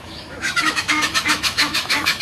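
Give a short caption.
Domestic fowl calling in an aviary.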